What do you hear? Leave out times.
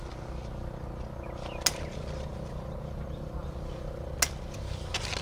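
Pruning shears snipping through guava stems.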